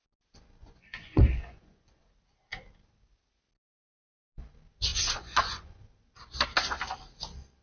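A thick paperback book set down on a tabletop with a single thump about a second in, with a few small handling clicks around it. Then its pages are riffled and turned in two rustling flurries in the second half.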